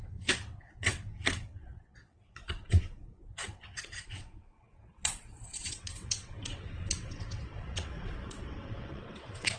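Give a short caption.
Thin prying tool scraping and clicking under a glued laptop battery cell as it is pried up from the aluminium case: scratchy scraping with scattered sharp clicks, over low rumbling handling noise.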